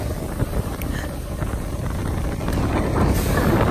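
Roller coaster train rumbling along its track, with wind buffeting the phone's microphone in a dense, low rumble.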